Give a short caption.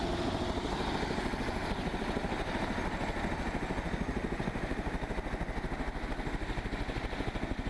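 Light turbine helicopter running on the ground with its main rotor turning slowly, a steady rapid beat of the blades over the engine's whine.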